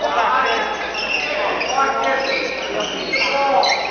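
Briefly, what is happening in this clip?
Basketball game sound in a gym: a basketball bouncing on the hardwood court amid many overlapping voices of players and spectators calling out, with echo from the hall.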